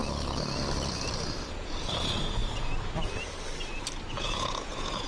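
Outdoor ambience: short chirps repeating every half second or so, as of small birds, over a steady low rumble and a high hiss.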